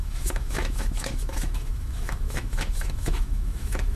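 A tarot deck being shuffled by hand: an uneven run of short card flicks and slaps, about three or four a second.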